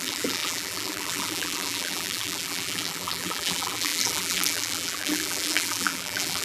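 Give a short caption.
Water running steadily from a tap into a sink while a face is rinsed off, with irregular splashing throughout.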